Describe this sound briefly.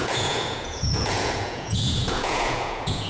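Squash ball and rackets on a hardwood court.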